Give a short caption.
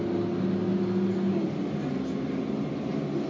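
2007 Orion VII diesel bus engine heard from inside the cabin while the bus is under way.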